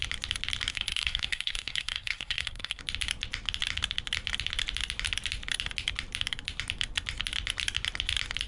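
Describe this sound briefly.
Continuous fast typing on a Portal mechanical keyboard with Krytox 205g0-lubed Zakus switches on a full FR4 plate and GMK keycaps: a dense, unbroken stream of key clacks.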